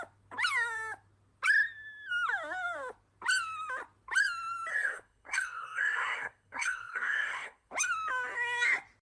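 Very young husky puppy crying in a string of high, yelping howls, about one a second, each call sliding down in pitch; one call early on is drawn out longer than the rest.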